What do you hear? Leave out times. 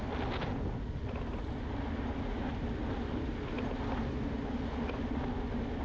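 Wind buffeting a helmet- or bike-mounted GoPro Hero 8's microphone while riding a mountain bike at speed, mixed with a steady rumble of the tyres on asphalt.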